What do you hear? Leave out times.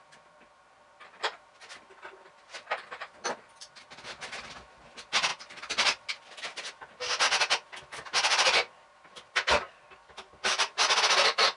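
Hand work on a wooden bench: scattered knocks and clicks of tools and timber being handled.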